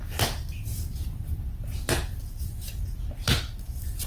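Three sharp clicks by hand, about a second and a half apart, over a faint low hum.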